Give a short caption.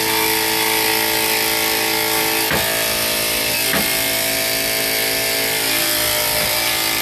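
Electric dog grooming clippers running steadily with a constant hum, its pitch shifting slightly a few times, with a few faint clicks.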